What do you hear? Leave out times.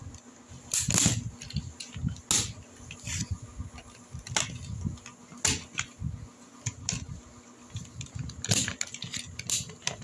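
Plastic Tobot transforming toy robot being worked by hand: irregular clicks, snaps and rattles of its plastic parts and ratcheting joints.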